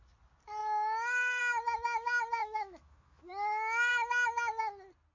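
Domestic cat giving two long meows, each about two seconds long with a short gap between, the pitch rising slightly and falling away at the end of each.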